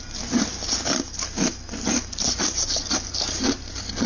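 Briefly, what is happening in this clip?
Close-up crunchy chewing of freezer frost.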